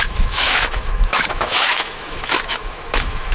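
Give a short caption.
Young green coconuts being pared against a fixed upright metal blade.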